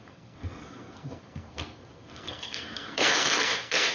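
Packing tape pulled off its roll with a loud rasping rip lasting under a second, about three seconds in, after a few faint handling clicks.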